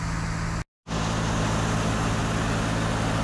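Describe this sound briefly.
Shelled corn pouring from a grain truck's gate into an auger hopper, a steady rushing hiss over the steady hum of an engine.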